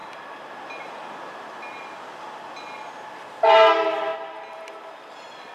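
Freight locomotive's air horn sounding one short blast about three seconds in, a chord of several tones that fades out over about a second. Underneath, a grade-crossing bell dings about once a second over the steady noise of the approaching train.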